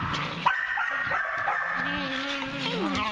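A dog whining in a long, high, steady tone, broken by a couple of sharp yips, with a lower whine that slides downward near the end.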